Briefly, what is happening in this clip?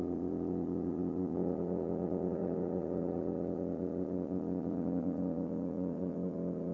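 Steady cabin drone of a Beechcraft King Air 200's twin Pratt & Whitney PT6A turboprop engines and propellers in flight, heard from inside the cabin: an even hum of several held tones that does not change.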